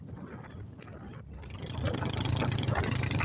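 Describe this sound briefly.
Running noise of a motor vehicle travelling along a road, mixed with wind rushing on the microphone.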